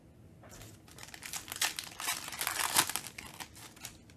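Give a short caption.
Foil trading-card packs handled and ripped open by hand: quiet crinkling and crackling of the wrappers.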